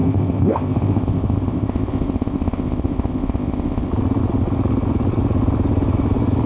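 Motorcycle engine running steadily while riding, heard from the bike, with a brief rising chirp about half a second in.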